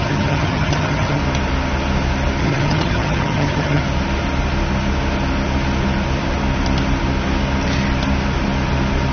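A steady low hum with a faint higher tone held throughout, and a few faint high ticks scattered through it.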